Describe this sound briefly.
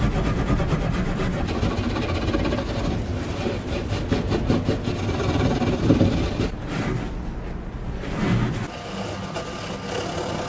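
Steel wool scrubbed rapidly back and forth over the old wooden boards of a chest lid, rasping off wet, flaking old paint.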